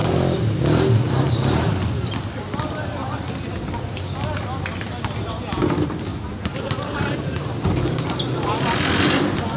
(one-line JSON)
{"title": "公一公園, Yonghe Dist., New Taipei City - Play basketball", "date": "2011-06-30 19:32:00", "description": "Play basketball, In Park\nSony Hi-MD MZ-RH1 +Sony ECM-MS907", "latitude": "25.01", "longitude": "121.50", "altitude": "14", "timezone": "Asia/Taipei"}